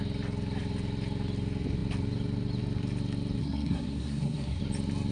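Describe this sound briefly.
Propane forklift engine running steadily while it moves a golf cart on its forks.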